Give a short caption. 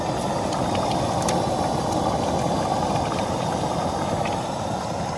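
Steady roar of a Coleman propane camp stove's burner under a steaming pot, with a few faint clicks.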